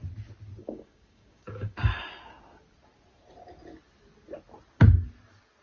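A person breathing hard and hissing through the mouth from the burn of very spicy noodles, with sips of water. Two heavy thumps against the table come about two seconds in and about five seconds in.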